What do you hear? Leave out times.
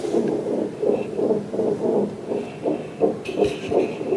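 Unborn baby's heartbeat played through a fetal monitor (cardiotocograph) from its Doppler ultrasound transducer strapped to the mother's belly: a fast, even pulsing.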